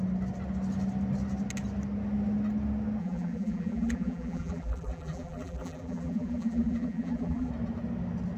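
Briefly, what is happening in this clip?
Scania K360IB coach driving on the road, its engine and road noise heard from the driver's cab.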